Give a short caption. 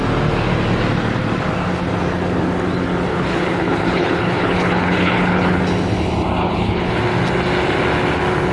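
Police helicopter circling overhead.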